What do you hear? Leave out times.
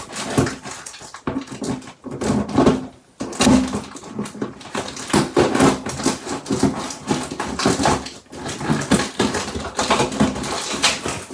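Packing tape being cut with scissors and ripped off a cardboard box.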